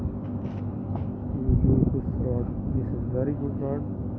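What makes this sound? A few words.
machine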